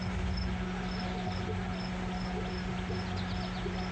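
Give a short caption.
Furrion RV microwave running with a steady low hum, a unit that runs but does not heat food.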